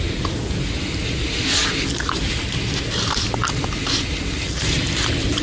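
Young dog chewing and gnawing on a scrap pinned under its paw, with scattered crunches and clicks over a low steady rumble.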